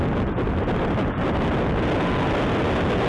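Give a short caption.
Loud, steady wind buffeting on the microphone of a camera mounted outside the car door, over the engine and tyres of a 2009 Volkswagen GTI being driven hard on an autocross course.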